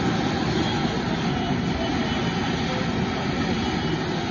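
Gas burner under a street-food wok running with a steady, continuous rushing noise, the wok of Manchurian and cabbage being stir-fried over it.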